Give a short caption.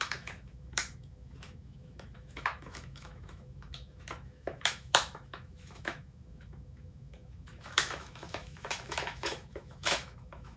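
Scissors snipping at a small sealed plastic bag, and the bag crinkling and crackling as it is squeezed and pulled at by hand. The sharp crackles come irregularly, in two busy spells.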